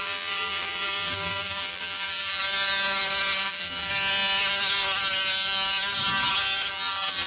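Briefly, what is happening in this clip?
Powered oscillating bone saw cutting through the humeral head along a cutting guide.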